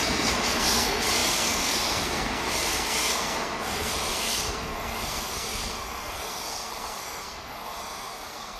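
Tokaido Shinkansen N700-series train passing through at high speed: a loud rush of wind and rail noise with repeated high-pitched swells, which fades away over the last few seconds as the train recedes.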